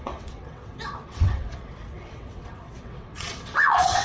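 A few soft knocks and one low thud on the floor, then a child's short high-pitched cry near the end. No toy helicopter motor is heard.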